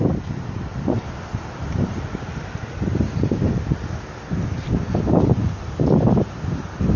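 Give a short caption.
Wind buffeting a mobile phone's microphone in uneven gusts, a low rumbling noise that swells and drops.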